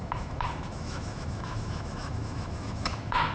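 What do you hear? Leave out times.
Chalk writing on a blackboard.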